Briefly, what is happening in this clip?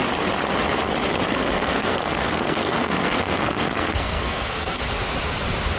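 Heavy rain pouring steadily onto the forest floor and leaf litter in a thunderstorm.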